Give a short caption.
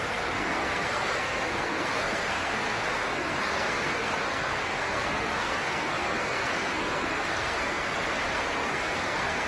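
Loud, steady rush of wind and motor noise on the onboard action camera's microphone of a Mini Talon RC plane in flight, with no pitch changes.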